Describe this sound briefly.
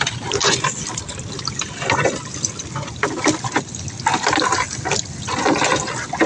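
Water splashing and dripping as collapsible net crab traps are hauled up out of the sea over the side of a small boat, with many short, irregular splashes and drips.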